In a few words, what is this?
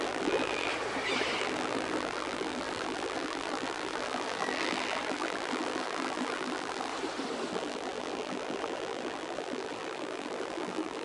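creek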